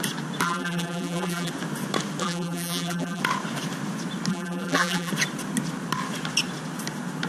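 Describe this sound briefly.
Pickleball baseline rally: sharp, hollow pops of paddles striking the plastic ball.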